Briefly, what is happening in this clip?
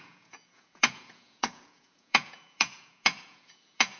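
Hatchet hewing down a wooden bow stave.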